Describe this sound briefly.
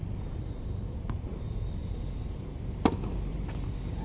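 Tennis ball bounced a few times on a hard court.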